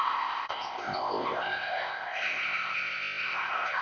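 Basketball game sound in a gym: voices and a bouncing ball, then the scoreboard buzzer sounds as one steady tone for about a second past the middle.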